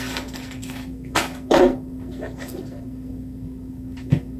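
Plastic packing material crinkling as it is handled, then a few knocks from a cardboard box being picked up and moved about, the loudest about one and a half seconds in.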